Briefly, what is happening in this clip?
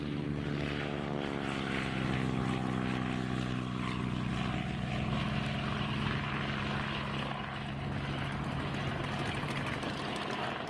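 Single-engine propeller aircraft running. A Dornier Do 27 passes on its takeoff run.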